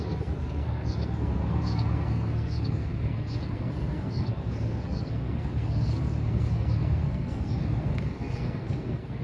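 Massive MT-24 24 HP mini tractor engine running steadily, a low even rumble. Short high chirps repeat about once or twice a second over it.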